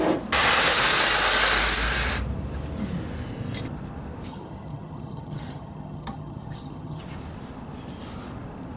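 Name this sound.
clothing rustle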